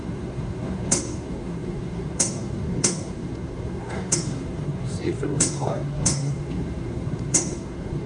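Sharp percussive clicks from a fractions-teaching program playing its rhythm on a loop: three hits per cycle, repeating about every three seconds.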